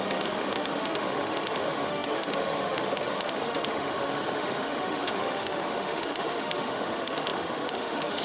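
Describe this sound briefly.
City bus running on the road, heard from inside the cabin: steady engine and road noise.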